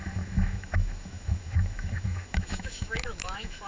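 BMW E39 M5's V8 engine running at low speed, heard as a steady low hum from inside the cabin. Several sharp knocks and clicks break in, the loudest near the end.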